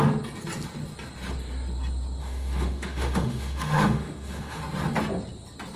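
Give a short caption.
Old rubber drive belt being worked off the pulleys in a John Deere 2510 tractor's engine bay by hand: irregular rubbing and scraping, with scattered clicks and knocks against metal.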